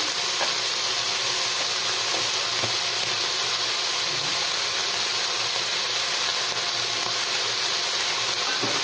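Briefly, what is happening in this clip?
Flaked canned tuna and garlic frying in oil in a wok, giving a steady hissing sizzle.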